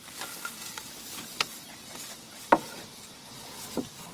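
Giant Schnauzer puppies moving about on a porch: scattered light taps and knocks, with one sharp, louder knock a little past halfway.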